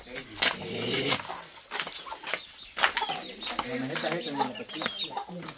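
Chickens clucking, faint against quiet background voices, with a few light knocks.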